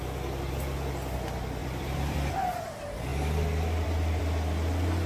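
Mitsubishi Fuso truck's turbo diesel engine pulling under load, a loud steady low drone. About halfway through it dips briefly, with a short falling turbo whistle, then pulls again louder.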